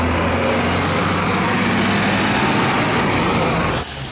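A tour bus's engine runs close by as the bus pulls past. Its low drone fades within the first second into steady street traffic noise, which drops sharply near the end.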